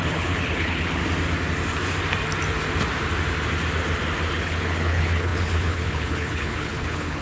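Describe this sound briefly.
Claas Jaguar 970 self-propelled forage harvester chopping silage maize and blowing it into a trailer pulled alongside by a tractor.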